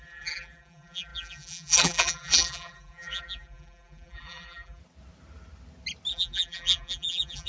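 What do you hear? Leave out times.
Young chicks peeping in short, high notes, on and off, as they settle under a broody hen.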